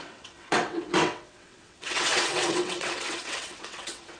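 Two sharp knocks of objects set down on a table about a second in, then about two seconds of plastic packaging crinkling as it is handled.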